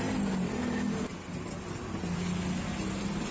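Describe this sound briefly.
Steady engine noise of motor vehicles passing on the road, with a low hum that wavers in pitch.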